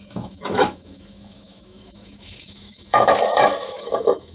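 Aluminium pressure cooker lid being opened and lifted off: a metal knock under a second in, then a louder cluster of clanks and scrapes about three seconds in, and one more shortly after.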